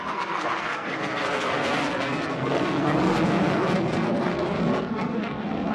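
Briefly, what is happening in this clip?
Eurofighter Typhoon's twin turbofan jet engines: a loud, steady rushing roar whose tone sweeps down and back up as the fighter passes.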